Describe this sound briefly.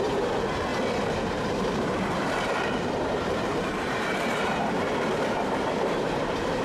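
A long freight train of open-top hopper cars rolling past close by, steady and loud: steel wheels clacking irregularly over the rail joints, with wavering high wheel squeal.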